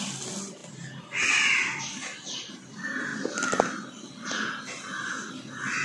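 Harsh cawing calls of a crow, repeated several times, each about half a second long, with a single sharp click a little under four seconds in.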